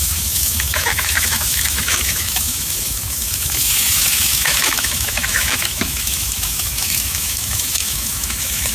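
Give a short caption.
Rashers of bacon sizzling on a wire grill over glowing campfire embers: a steady hiss with scattered small pops and crackles.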